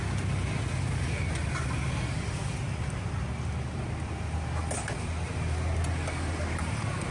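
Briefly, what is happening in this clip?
Steady low rumble of street traffic, with a few light metallic clinks of tongs and ladle against the steel soup pot and bowls.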